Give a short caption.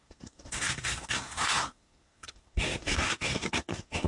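Handling noise from a phone being moved.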